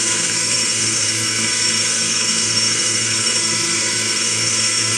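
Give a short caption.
Five-axis CNC machining centre milling a metal block with an end mill, the spindle and axis drives running steadily: a constant high whine over an even hiss.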